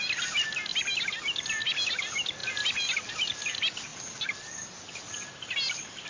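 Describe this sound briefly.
Wild birds calling in the bush.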